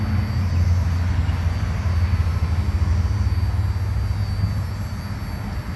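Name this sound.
vehicle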